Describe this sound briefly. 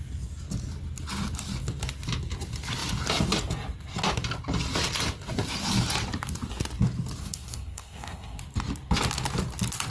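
Cardboard boxes and paper craft supplies rustling and scraping as a hand rummages through them, in irregular bursts of papery noise.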